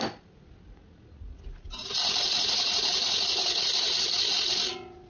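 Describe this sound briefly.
Thin aluminium strip and tube being handled and set up in a steel bench vise: scattered light metallic clinks and taps.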